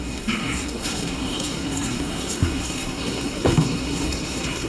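Commercial refrigerator's condensing unit running: compressor and condenser fan giving a steady hum over an even whoosh, the compressor now starting and running on a replacement 3-in-1 start capacitor, relay and overload kit. A few light knocks near the middle.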